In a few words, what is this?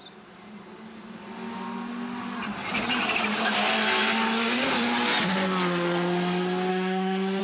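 rally car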